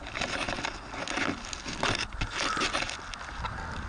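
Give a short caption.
A small drone in flight, heard through its own onboard camera.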